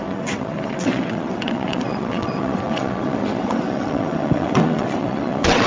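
Steady outdoor rumble with scattered light clicks and knocks, then one loud sharp clank near the end from a black metal mesh gate being handled.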